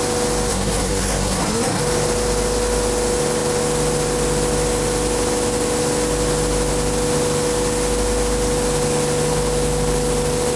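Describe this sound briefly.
Steady electrical hum over a faint hiss, with no other clear sound.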